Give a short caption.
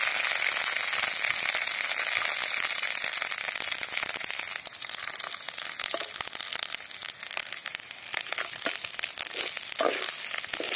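Crushed garlic and ginger sizzling in hot oil with popped mustard seeds and cumin in a metal kadai.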